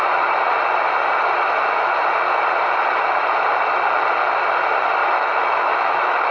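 CB radio receiver putting out loud, steady static hiss through its speaker, with no voice coming through.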